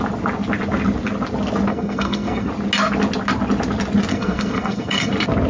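Metal ladle stirring stinging nettles boiling in an aluminium wok, with light scrapes and taps against the pan and two louder clanks, about two and a half and four and a half seconds in.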